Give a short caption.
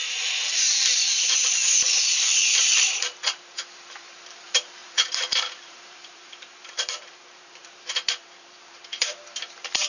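Angle grinder cutting and grinding steel box section.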